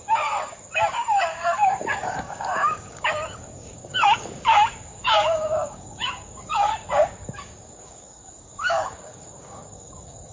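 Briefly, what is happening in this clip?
A pack of beagles baying as they run a rabbit on the scent line.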